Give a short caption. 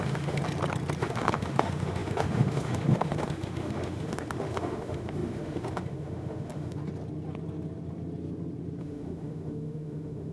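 1946 Aeronca Champ's light-aircraft engine and propeller running steadily as the ski-equipped plane moves away across the ice, its drone fading with distance.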